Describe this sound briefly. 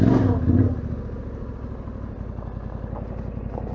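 Yamaha Ténéré 700's parallel-twin engine running at low speed on a rough dirt and gravel track, with a few brief rises in revs.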